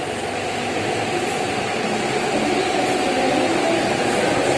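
Electric wall fan running with a steady whir.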